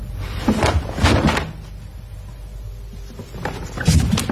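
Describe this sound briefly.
Karate gi sleeves snapping with quick punches and blocks, in two bursts of several sharp snaps each.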